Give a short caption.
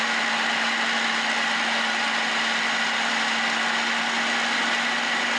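Food processor motor running steadily at full speed, its blade puréeing sliced strawberries, sugar and citrus juice into a smooth cream.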